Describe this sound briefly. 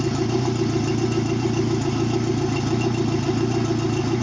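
Four-stroke outboard motor running at a steady idle with its cowling off.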